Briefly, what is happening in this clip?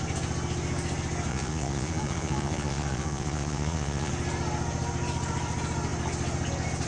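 Engine running steadily at idle: a low, even drone with a thin high whine above it and a few faint clicks.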